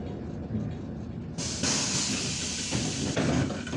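Inside a MAZ-105 city bus: low rumble of the running bus, then about one and a half seconds in a sudden loud compressed-air hiss with a few clunks, lasting about two and a half seconds, as the pneumatic system vents at a stop.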